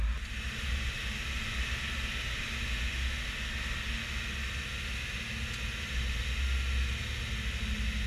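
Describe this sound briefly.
Fendt 512 tractor engine running with a deep, steady rumble.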